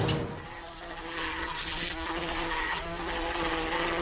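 A flying insect buzzing in a steady drone that grows louder about a second in.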